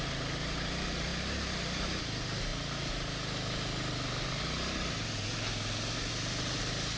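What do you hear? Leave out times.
Motorcycle engine running as the bike rides a rough gravel track.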